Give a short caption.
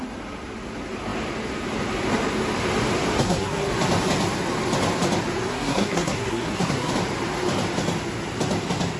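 Tobu 10050 series ten-car electric train passing through a station without stopping. The sound builds as it approaches.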